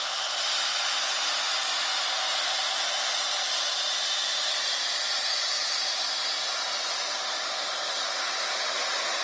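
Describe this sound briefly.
Boeing 777-200 jet engines at high power for take-off, with the jet blast rushing over the microphone.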